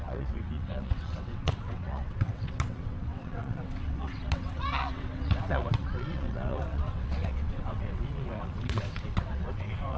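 Volleyball being played on grass: several sharp slaps of hands and forearms striking the ball during a rally, the loudest about one and a half, two and a half and eight and a half seconds in, with players calling out at a distance.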